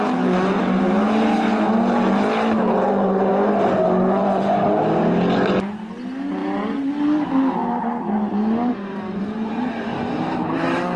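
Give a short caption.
Drift cars' engines revving hard, the pitch rising and falling constantly with the throttle, over continuous tyre screech as the cars slide sideways through corners.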